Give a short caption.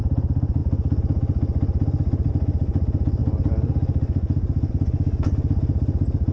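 Puch 250 TF's split-single two-stroke engine running while the motorcycle is ridden at a steady speed.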